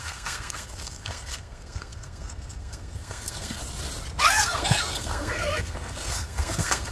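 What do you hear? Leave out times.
Nylon tent fabric rustling and crinkling as the door panel is handled.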